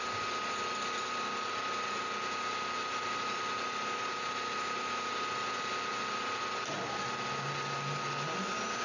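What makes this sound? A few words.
milling machine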